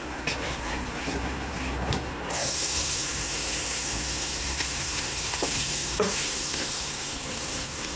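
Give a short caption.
Butter melting in a hot nonstick frying pan, with a wooden spatula knocking and scraping against the pan.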